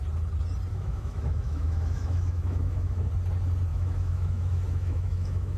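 Car engine running with a steady low drone, heard from inside the cabin while the car moves slowly.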